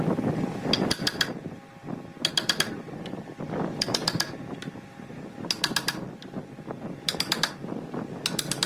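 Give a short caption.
Hand chisel paring a redwood vase's wavy rim.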